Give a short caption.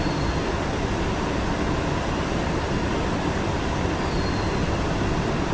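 Steady background rumble and hiss.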